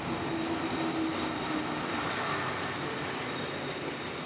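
Diesel-locomotive-hauled passenger train pulling into the platform close by: the locomotive passes, then the passenger coaches rumble along the rails. A steady hum sounds for about the first two seconds.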